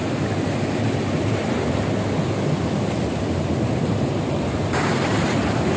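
Ocean surf washing and breaking against reef rocks, a steady rush with wind on the microphone; the rush grows louder about four and a half seconds in.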